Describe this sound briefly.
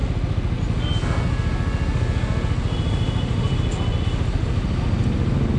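Motorcycle and scooter engines idling steadily in a fuel-pump queue.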